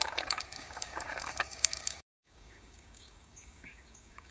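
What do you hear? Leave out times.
Cooking sounds in three parts.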